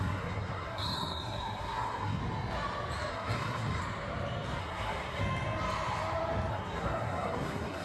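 Basketball bouncing and players' feet thudding on a hardwood gym floor during live play, under a steady murmur of crowd voices in a large gym, with a brief high-pitched sound about half a second in.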